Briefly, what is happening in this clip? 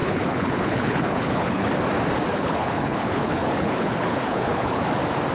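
Fast mountain river rushing steadily over rocks.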